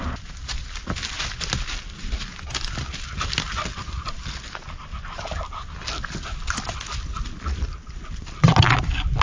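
Mini shar pei panting close to a harness-mounted camera as she trots over leaf litter and twigs, her steps crackling irregularly. A loud bump near the end.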